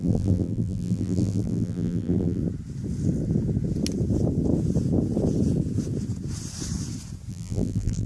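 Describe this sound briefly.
Wind buffeting the camera's microphone in gusts.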